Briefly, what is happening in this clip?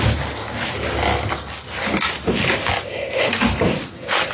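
Cloth rustling right against the microphone, with a handful of light knocks and scrapes as something is pushed and fitted into place by hand.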